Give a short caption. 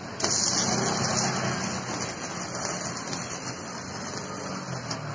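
Electric arc welding on a steel bar.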